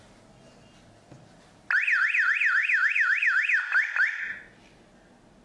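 Wireless car alarm siren with a built-in vibration sensor going off after being moved while armed: a loud, fast up-and-down warbling tone, about five sweeps a second, that starts suddenly about two seconds in and stops after about two and a half seconds.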